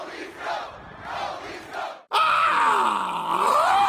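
A crowd shouting for the first two seconds. Then, after a brief gap, a man lets out one loud, long, drawn-out yell whose pitch dips and then climbs.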